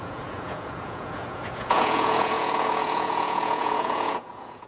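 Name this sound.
impact wrench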